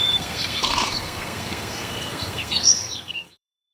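Outdoor park ambience: a faint background hush with scattered small birds chirping in short high calls, several in quick succession near the end. It cuts off suddenly about three and a half seconds in.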